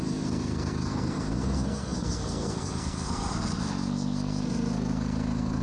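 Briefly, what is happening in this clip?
Aprilia 50cc motorcycle engine running while riding, its pitch stepping and gliding up and down with throttle and gear changes.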